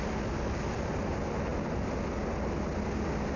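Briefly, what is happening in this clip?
Rough sea rushing and breaking along the hull of a bulk carrier, with strong wind buffeting the microphone.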